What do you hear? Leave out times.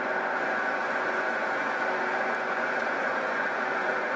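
Milling machine cutting steel: the spinning cutter grinding steadily through a brake caliper mount, with a steady high whine in the noise of the cut.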